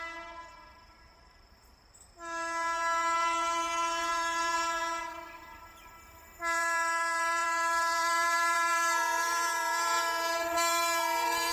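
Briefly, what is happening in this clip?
Electric locomotive's air horn sounding five blasts as the passenger train approaches: four shorter ones.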